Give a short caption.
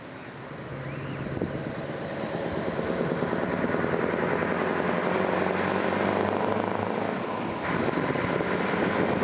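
Scania V8 480 truck driving up and past.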